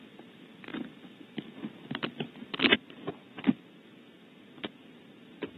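Barn owl moving across its nest cavity close to the microphone: irregular scratches, scuffs and knocks from its feet on the cavity floor, clustered and loudest a little under halfway through, with two single ticks near the end.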